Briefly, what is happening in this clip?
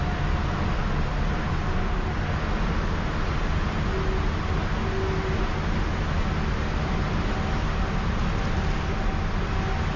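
City bus running at road speed, heard from inside the passenger cabin: a steady engine drone and road noise, with a faint whine that comes and goes.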